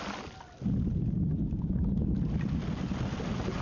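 ASMR rain made by spraying water onto a microphone: a fine hiss that breaks off about half a second in. Under a second in, a sudden loud low rumble starts and carries on, and the spray's hiss rises again near the end.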